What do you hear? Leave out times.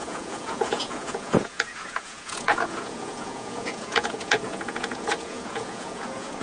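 Wad of toilet paper rubbing Brasso polish over an etched carbon steel knife blade, polishing off the black oxides left by the etch.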